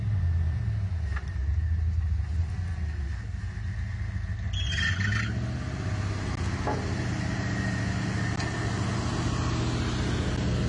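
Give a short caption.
1985 Ford Bronco's engine running while driving off-road.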